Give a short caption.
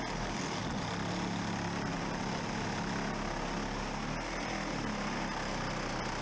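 A motor running steadily without letting up, with a low hum under a spread of noise.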